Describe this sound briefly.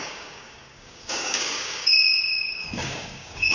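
Squash rally.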